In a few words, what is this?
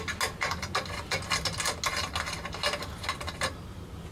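hand tools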